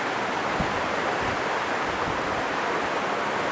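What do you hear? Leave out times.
Waterfall roaring: a steady, even rush of falling water.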